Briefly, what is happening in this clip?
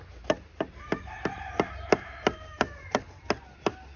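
A serrated knife cutting a sponge cake in a metal baking tray.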